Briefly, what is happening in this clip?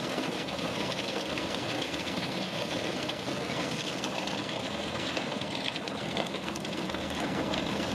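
Eschlböck Biber 84 truck-mounted wood chipper running under load, chipping brush fed in by its crane.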